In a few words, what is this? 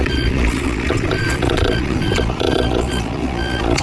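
breathing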